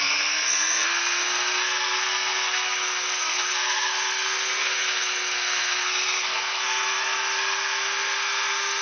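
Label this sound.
rotary tool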